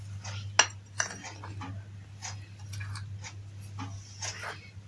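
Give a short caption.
Metal spoon stirring a dry flour, sugar and cocoa mix in a glass bowl.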